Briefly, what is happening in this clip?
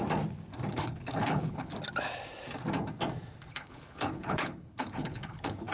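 Irregular metal clunks and clicks as the freshly reworked gear shift lever on an old hay truck's cab floor is worked by hand.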